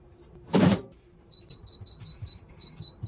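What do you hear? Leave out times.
Cecotec air fryer's touch control panel beeping as its buttons are tapped to set the cooking time.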